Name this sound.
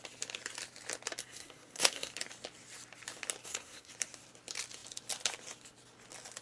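paper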